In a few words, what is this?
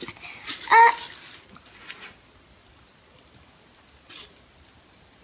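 child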